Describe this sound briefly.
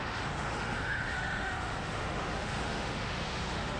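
Race cars running on a circuit, engines revving up and down over a steady low rumble.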